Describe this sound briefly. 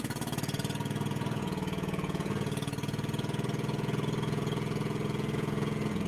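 Kubota ER65 single-cylinder horizontal diesel engine running steadily with a fast, even exhaust beat.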